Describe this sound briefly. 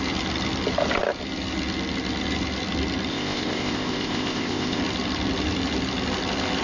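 Scattered metallic clinks and knocks from a miniature steam traction engine's fittings and a shovel being handled while its fire is made ready, over a steady mechanical hum.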